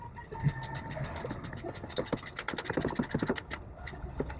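Rapid metallic clicking and scraping of hand tools and parts on the exposed camshaft and cylinder head of a Mazda MX-3 engine, busiest in a quick run of clicks through the middle.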